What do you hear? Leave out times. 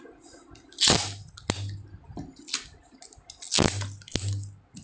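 Handling noise from a sheet of paper and a pen on a table: scattered sharp clicks and taps, two of them much louder than the rest, with faint rustling between.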